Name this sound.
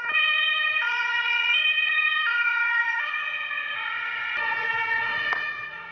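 siren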